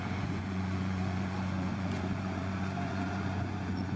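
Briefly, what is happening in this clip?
Komatsu D53P bulldozer's diesel engine running steadily under work, a constant low hum.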